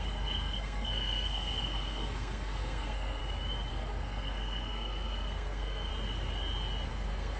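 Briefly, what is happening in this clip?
Fire apparatus engines running steadily in a low, continuous rumble at a fire scene.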